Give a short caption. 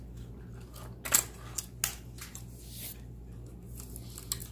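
Saw chain links clicking and rattling against the chainsaw's guide bar and drive sprocket as the chain is worked on by hand, in scattered light clicks.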